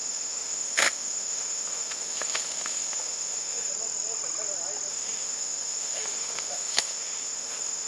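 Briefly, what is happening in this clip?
Steady high-pitched chorus of insects.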